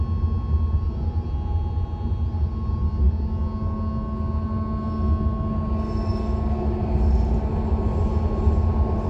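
Inside a moving BART C1 rapid-transit car: a low rumble of the wheels on the rails under a steady electric propulsion whine made of several tones that step in and out. From about six seconds in, brief high-pitched wheel squeals recur about once a second.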